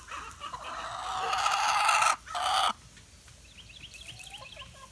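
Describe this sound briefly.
Backyard chickens clucking and calling over and over.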